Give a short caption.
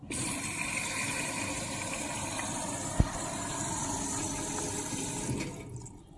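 Bosch Maxx 7 VarioPerfect washing machine taking in water.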